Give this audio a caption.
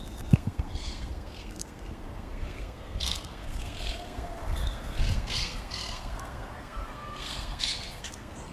Soundscapes > Urban
Urban Ambience Recording in collab with EMAV Audiovisual School, Barcelona, November 2026. Using a Zoom H-1 Recorder.